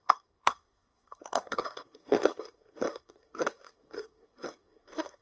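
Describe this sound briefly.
Close-up crunching and chewing of hard, brittle chunks of roasted clay: many sharp separate cracks that come in dense clusters between quieter chewing.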